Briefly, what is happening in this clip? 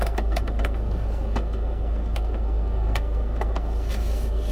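Hyundai Tucson 2.0-litre turbo-diesel idling, heard from inside the cabin as a steady low rumble, with light clicks of dashboard buttons being pressed.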